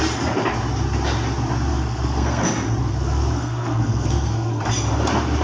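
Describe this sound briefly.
Komatsu bulldozer's diesel engine running steadily under load, with scattered clanks and knocks from its steel tracks and the rock it is working over.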